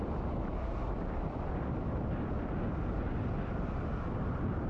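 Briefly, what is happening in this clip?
Heavy wind rush over the microphone of a Dualtron X Limited electric scooter riding at speed.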